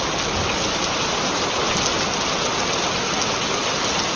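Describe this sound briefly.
Heavy rain falling steadily, a dense, even hiss of drops on a surface.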